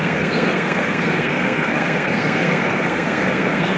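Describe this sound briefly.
Steady, even outdoor background hiss, with a few faint, brief bird chirps now and then.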